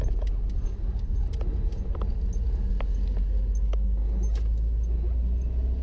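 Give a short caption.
Car driving, heard from inside the cabin.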